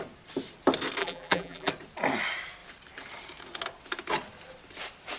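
Scattered light metal clicks and knocks, about eight of them, as a new rear strut's lower bracket is worked by hand onto a car's rear suspension knuckle.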